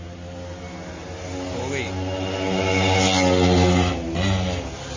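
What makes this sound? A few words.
car engine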